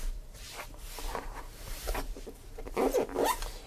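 A knife blade slitting the packing tape along the seam of a cardboard case, a rasping, zipper-like scrape with small clicks and brief squeaks from the tape and cardboard as the box is handled.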